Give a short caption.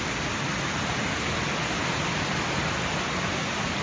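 Steady, even rushing hiss of outdoor ambience that holds the same level throughout, with no distinct events.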